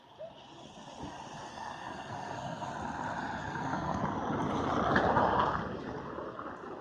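A vehicle driving past: tyre and engine noise that swells over about five seconds and then fades away.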